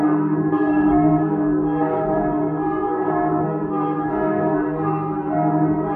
Burgstraße, Lingen (Ems), Deutschland - Sunday Morning Bells, St. Bonifatius Church
8 am, Sunday morning, recorded from across the church
Sound Devices Recorder and beyerdynamics MCE82 mic
First aporee recording from this rural region called "Emsland" :-)